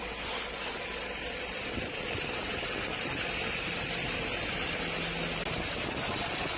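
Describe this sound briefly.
Vehicle engine idling steadily.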